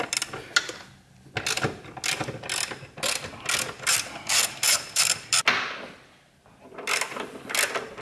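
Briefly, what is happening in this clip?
Hand ratchet wrench clicking in quick runs as it backs out small 10 mm bolts, with short pauses between runs.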